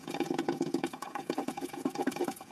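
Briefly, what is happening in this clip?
Grout float scraping and pressing grout across glazed ceramic subway tile on a shower wall.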